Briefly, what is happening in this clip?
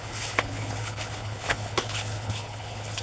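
Soft paper rustling and light clicks as small paper cards and tags are handled and slid about in a junk journal's pages, over a steady low hum.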